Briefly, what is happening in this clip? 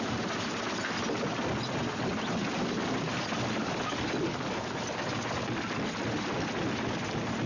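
Lippmann 3862 single-toggle jaw crusher crushing quarry rock: a loud, continuous, dense clatter of stone cracking and knocking in the jaws.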